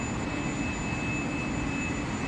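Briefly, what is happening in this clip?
Induction quenching and tempering line for steel bar running: a steady machine hum with two constant high-pitched whines over it.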